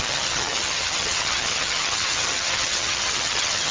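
Steady rain falling on a field of tall grass: an even, unbroken hiss.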